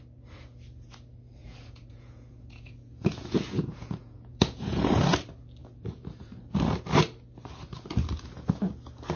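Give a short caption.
A corrugated cardboard shipping box being opened by hand, with tearing, scraping and rustling of cardboard and tape and bumps as it is handled.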